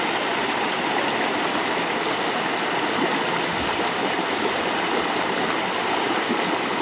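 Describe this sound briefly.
Water rushing along a concrete drainage ditch, a steady, even rush.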